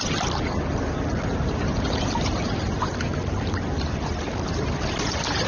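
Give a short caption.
Water lapping and washing against the shore in a steady wash, with a few sharper splashes.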